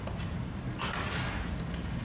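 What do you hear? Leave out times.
Handling noise from a laser printer's power supply board being lifted out of the chassis.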